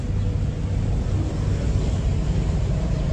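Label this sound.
ambient rumble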